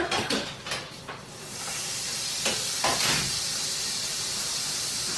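Some clatter and knocks of kitchen utensils, then about one and a half seconds in food hits a hot frying pan and starts sizzling steadily, with a couple more knocks of a utensil against the pan.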